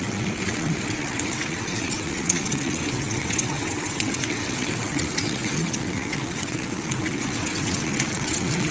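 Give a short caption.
Wind rumbling on a phone microphone outdoors, with scattered faint ticks.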